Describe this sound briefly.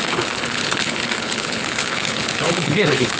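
Red chilli seasoning sauce sizzling and crackling steadily in a hot nonstick frying pan.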